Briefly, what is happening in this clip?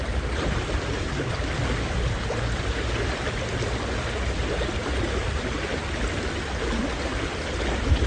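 Shallow river rippling and splashing over rocks, a steady flowing water noise.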